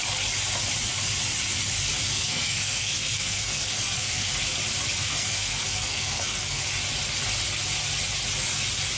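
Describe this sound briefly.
Raw potato slices sizzling in hot oil in a frying pan as they are laid in one after another: a steady hiss that swells a little each time more slices go in.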